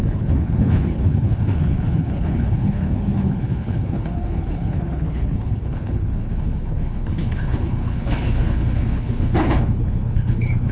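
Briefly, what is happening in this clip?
Volvo B7RLE bus heard from inside the saloon: its six-cylinder diesel engine running under way, the engine note rising and falling, with a whine above it that glides up and down.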